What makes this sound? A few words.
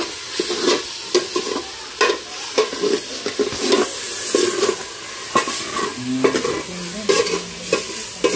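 ladle stirring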